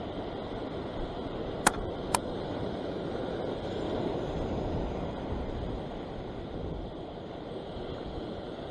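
Surf washing and breaking over a rock ledge, a steady rushing sound, with two sharp clicks about two seconds in, half a second apart.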